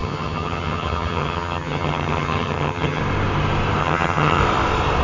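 Honda Click 150i scooter's single-cylinder engine running on the move, with road and wind noise, the sound building gradually as it gathers speed. A single short knock about three seconds in.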